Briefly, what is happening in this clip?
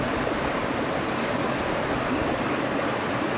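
Steady rushing of a rocky stream running over stones, constant throughout.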